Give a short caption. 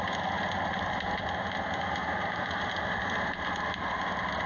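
Steady engine-like drone picked up underwater, holding several even tones without change, with a few faint clicks scattered through it.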